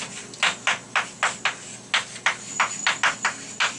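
Chalk writing on a chalkboard: a quick, uneven run of about a dozen short taps and strokes as the chalk strikes and drags across the slate while letters are written.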